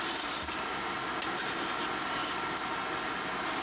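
A knife scraping chopped green pepper and onion off a plastic cutting board into an enamelled cast-iron pot, with a few light clicks and taps. Underneath runs the steady fan noise and faint steady whine of an induction cooktop set on high.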